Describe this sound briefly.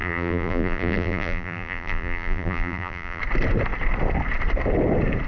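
Mountain bike descending a dry, rocky singletrack.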